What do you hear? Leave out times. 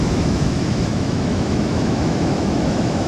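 Ocean waves breaking and washing up a beach.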